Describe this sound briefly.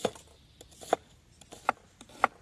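Knife slicing an onion on a wooden cutting board.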